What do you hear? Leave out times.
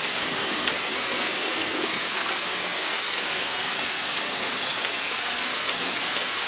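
Steady rain falling with an even hiss.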